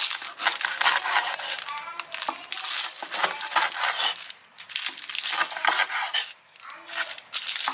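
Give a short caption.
Crisp baked phyllo pastry of a meat-filled börek crackling and crunching as a knife cuts through it on a wooden board, in repeated bursts of crunching.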